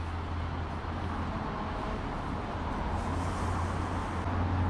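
Road traffic on a wet city street: cars passing with a steady low rumble and tyre hiss, growing a little louder near the end.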